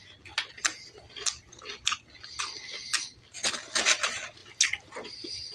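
A person chewing battered fried fish and french fries close to the microphone, with irregular wet mouth clicks and smacks.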